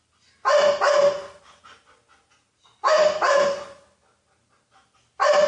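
A dog barking loudly in three pairs of quick double barks, a couple of seconds apart.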